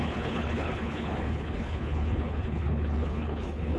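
Passenger express train arriving at a platform, its coaches running slowly with a steady low rumble and a constant noisy wash of running sound.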